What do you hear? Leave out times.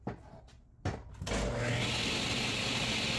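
A few knocks as wooden boards are handled.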